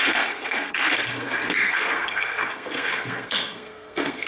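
Network cables and small plastic devices being handled and set down on a wooden desk: a few sharp clicks and knocks, the loudest at the start and about a second in, with rustling between.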